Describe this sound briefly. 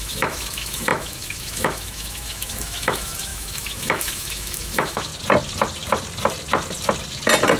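Knives slicing and chopping vegetables on thick wooden chopping boards.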